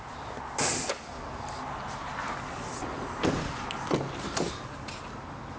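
A handful of sharp knocks and clunks over a steady background hum: a pair about a second in, the loudest about three and a half seconds in, and two more just after four seconds.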